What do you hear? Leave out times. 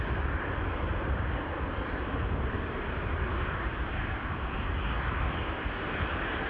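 A Bombardier Dash 8 Q400 turboprop droning on approach with a steady propeller hum.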